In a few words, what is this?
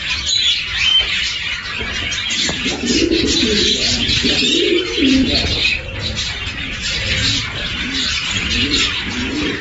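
budgerigar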